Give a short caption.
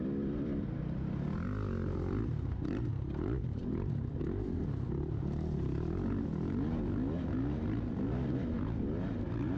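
Dirt bike engine ridden hard over rough rocky ground, revving up and dropping back again and again as the throttle is worked, with scattered knocks and rattles from the bike.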